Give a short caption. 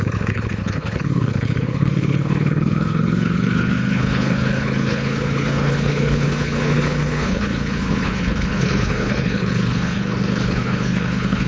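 Sport motorcycle engine pulling away from a stop and accelerating, its pitch rising in each gear and dropping sharply at each upshift.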